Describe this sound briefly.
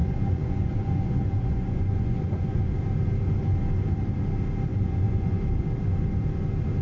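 Boeing 777-300ER's GE90-115B turbofan spooling up to full takeoff thrust, heard from inside the cabin.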